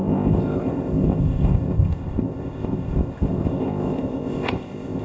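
Strong wind buffeting the microphone throughout, with one sharp click of a 56-degree wedge striking a golf ball about four and a half seconds in.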